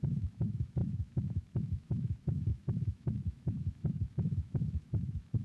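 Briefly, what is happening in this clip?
Stethoscope recording of a dog's heart in failure: a fast, regular beat carrying the loud murmur of mitral insufficiency, with an intensified third heart sound giving a low thud after each murmur.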